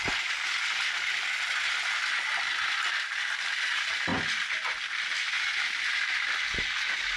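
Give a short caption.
Several motorized toy trains running on plastic track: the steady high whirring rattle of their small motors and wheels, with a few sharp clicks scattered through.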